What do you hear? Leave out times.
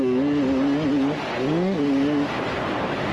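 Honda CR250R two-stroke single-cylinder motocross engine ridden hard, its revs climbing sharply and dropping again several times as it accelerates, shifts and backs off.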